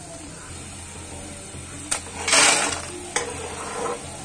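Black soybeans sizzling as they fry in oil in a metal kadhai, with a steady hiss throughout. A metal spatula clinks sharply against the pan twice and scrapes through the beans in a louder rattle about halfway through.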